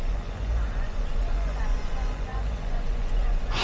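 A car on the move, heard from inside: a steady low rumble of engine and road noise.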